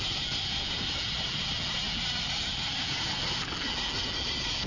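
Steady rush of wind and water with a low rumble from the boat as it runs through rough, choppy sea. The hiss drops away shortly before the end.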